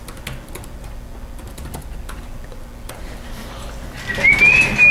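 Scattered light clicks of typing on a laptop keyboard, then about four seconds in a person whistles one high held note that rises slightly at the start.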